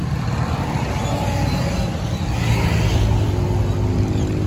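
A van driving past close by, its engine running steadily.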